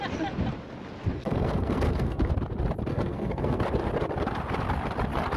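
Wind buffeting the microphone outdoors: a heavy, gusting low rumble that sets in suddenly about one and a half seconds in, after a little faint talk.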